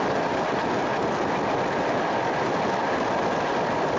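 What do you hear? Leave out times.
A passenger train running along the track, heard from an open carriage window: a steady loud rumble of wheels on rail mixed with rushing air. A faint, steady high tone runs through it.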